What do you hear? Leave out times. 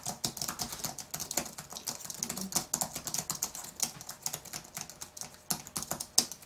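Rapid, irregular typing on a computer keyboard.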